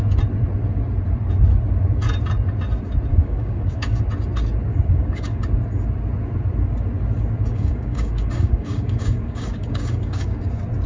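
Irregular small metal clicks and scrapes of an Allen key and bolts being worked by hand into a cut-off saw's housing, bunched into several short flurries, over a low steady hum.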